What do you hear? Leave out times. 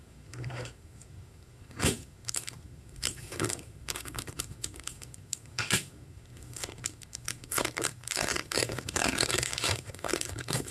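Hands squeezing and handling glossy slime and its plastic piping bags, with sticky crackling and popping. The sound comes in two spells.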